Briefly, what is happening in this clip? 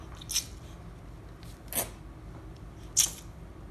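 Paper being handled.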